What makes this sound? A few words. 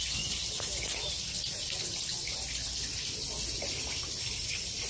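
ticking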